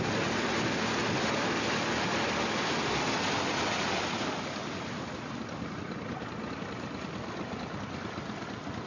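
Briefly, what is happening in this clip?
Boat motor running under a loud, steady rush of wind on the microphone and water.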